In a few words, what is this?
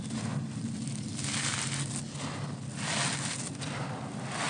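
crushed concrete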